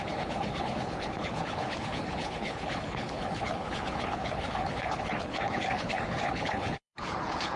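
Open wood campfire crackling: a steady hiss with scattered sharp pops and snaps, thickest between about four and a half and six and a half seconds in. The sound drops out for a moment just after seven seconds.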